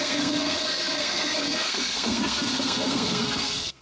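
Water running steadily with a rushing sound, cut off abruptly just before the end.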